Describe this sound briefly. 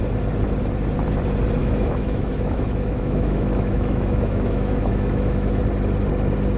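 Small utility vehicle's engine running steadily at an even pitch while the vehicle drives along.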